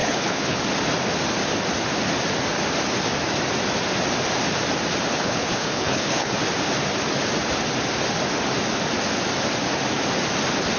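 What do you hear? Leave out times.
Water pouring through a dam's spillway and churning into whitewater below, a steady, unbroken rush.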